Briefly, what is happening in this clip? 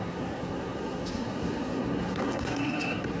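Tennis stadium crowd murmur.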